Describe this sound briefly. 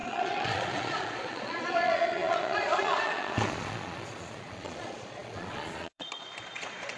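Spectators shouting and calling out in an echoing sports hall, with thuds of a futsal ball being kicked and bouncing on the hard court.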